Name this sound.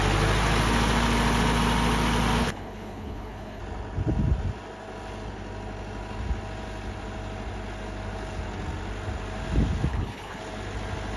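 tractor engine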